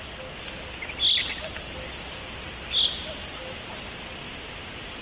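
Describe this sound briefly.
Songbirds singing in the surrounding forest.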